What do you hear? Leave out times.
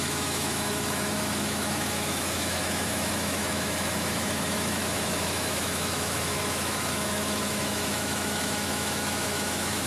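Onan/Cummins 100 kW generator set's Ford LSG-875 V8 gas engine running steadily at constant speed.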